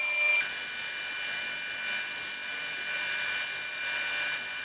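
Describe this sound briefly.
Woodworking power tools working plywood in quick succession: a drill boring into the board.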